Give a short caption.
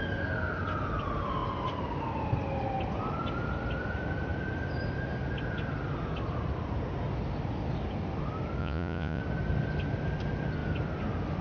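A wailing siren. Each wail rises, holds briefly.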